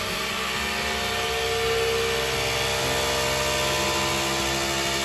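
Flashforge Adventurer 5M 3D printer running its vibration calibration: the motors shake the print head, making an extremely noisy hum whose pitch changes in steps, about 1.5 and 2.5 seconds in, over the steady whir of its fans.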